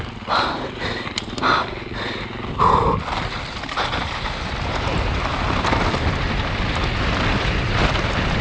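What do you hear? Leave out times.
Mountain bike descending fast over a loose rocky gravel track, its tyres rattling over stones, with wind buffeting the camera microphone.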